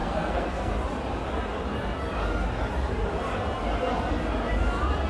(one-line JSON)
{"title": "Friday night in Beyoglu, Istanbul", "date": "2010-02-20 13:05:00", "description": "recording made from my window of the club and street noise on a Friday night", "latitude": "41.03", "longitude": "28.97", "altitude": "77", "timezone": "Europe/Tallinn"}